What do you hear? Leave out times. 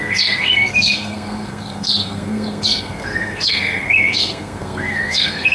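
Small garden songbirds chirping and twittering continuously in quick, high, repeated notes, several birds overlapping.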